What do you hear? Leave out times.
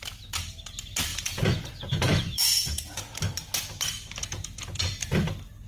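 Torque wrench being worked on the bolts of a Dana 80 limited-slip carrier case, run down in a star pattern.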